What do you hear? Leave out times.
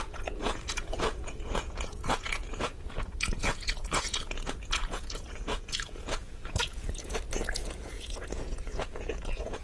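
Close-miked chewing of food with crunching bites, the ASMR sound of a mukbang.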